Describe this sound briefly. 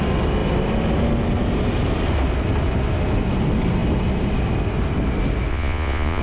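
Motorcycle riding along.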